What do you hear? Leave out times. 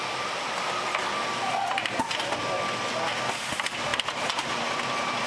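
Automated packaging-line machinery running.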